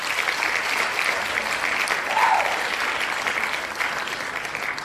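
Audience applause: dense clapping that comes in suddenly and fades away at the end.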